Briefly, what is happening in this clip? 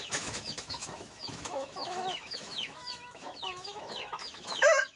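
A flock of chickens clucking and calling, many short calls overlapping.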